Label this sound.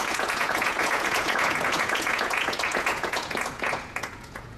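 applause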